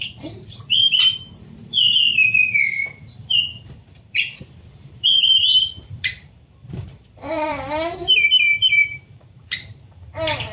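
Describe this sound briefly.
Brown-chested jungle flycatcher singing: a varied run of short, high whistled phrases, trills and chatters broken by brief pauses, with a few lower, wavering phrases mixed in.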